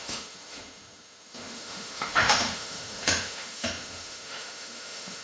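Beaten egg for a masala omelette sizzling in a non-stick frying pan, with a spatula scraping and knocking against the pan a few times.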